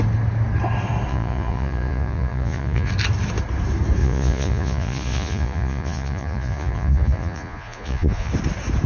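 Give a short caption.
Light metal clinks and knocks of a front-wheel spindle nut and small hub parts being removed by hand and set down.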